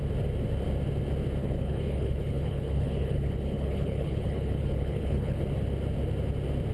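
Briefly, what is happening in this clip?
Helicopter in flight, heard from inside the cabin: the engine and main rotor make a steady, unbroken drone with a deep hum.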